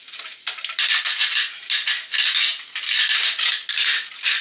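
Rubber seal being worked onto the plastic base of a toilet flush valve: repeated scratchy rubbing and scraping strokes of rubber on plastic, with small clicks.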